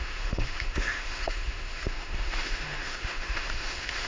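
Choppy water slapping and splashing against the hull and bow of a plastic sit-on-top kayak as it is paddled through swell, with many short splashes over a steady low rumble.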